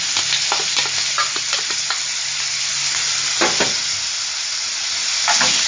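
Shrimp, garlic and onion frying in hot oil in a nonstick skillet with cream just added: a steady sizzle with many scattered pops and crackles.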